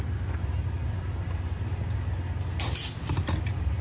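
Steady low hum of commercial kitchen equipment, with a short cluster of light clicks and knocks about three seconds in.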